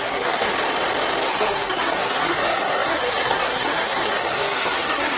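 Steady drone of a light aircraft's engine and propeller heard from inside the cabin in flight.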